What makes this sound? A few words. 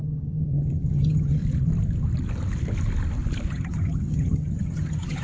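wind and water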